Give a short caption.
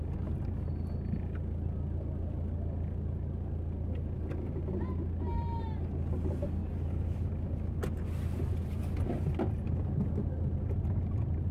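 Steady low engine hum of a car crawling at walking pace through a crowded street.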